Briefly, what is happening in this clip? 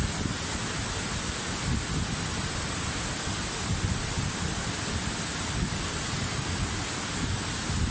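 Waterfall cascading down a steep rock face: a steady, unbroken rush of falling water.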